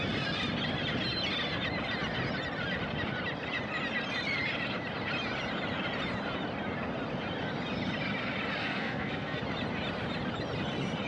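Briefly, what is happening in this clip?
Ocean surf washing on a beach.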